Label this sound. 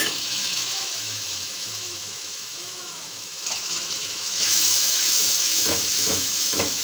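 frying food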